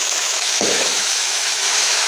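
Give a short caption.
Chicken pieces sizzling steadily as they fry in a kadai.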